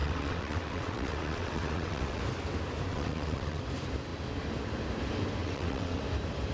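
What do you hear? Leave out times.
Freight cars of a passing mixed freight train (tank cars, boxcars and covered hoppers) rolling by: the steady, loud noise of steel wheels running on the rails, heaviest in the low end.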